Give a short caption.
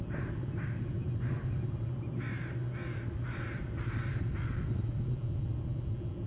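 Birds give harsh calls in repeated series, with brief lulls, over a steady low hum.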